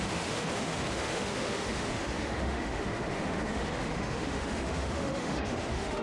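Steady rushing of a waterfall pouring down rockwork.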